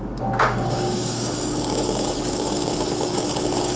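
A fog machine starting up with a click about half a second in, then running steadily: a constant hiss with a faint hum as it pushes fog through a funnel and split aquarium airline tubing.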